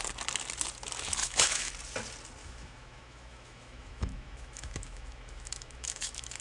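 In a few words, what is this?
plastic wrapper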